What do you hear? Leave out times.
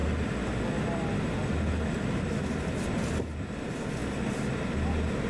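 Volvo B450R double-decker coach on the move, its engine and road noise heard as a steady rumble inside the cabin.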